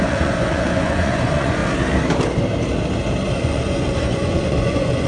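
Commercial gas wok burner burning at full flame, a steady rumble with no breaks.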